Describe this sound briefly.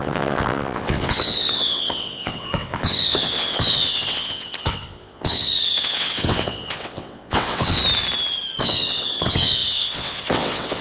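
Consumer firework cake batteries firing in a chained sequence. There are rapid shots, and in two runs many of them carry loud whistles that each fall in pitch.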